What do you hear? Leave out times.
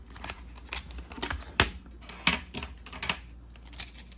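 Scattered clicks and taps of hard plastic being handled as a screwdriver undoes the small screw on a toy remote control's battery cover.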